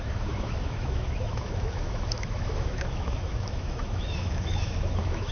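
Shallow creek water running over riffles: a steady rushing hiss, with a couple of faint ticks.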